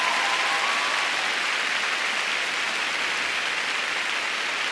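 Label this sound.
crowd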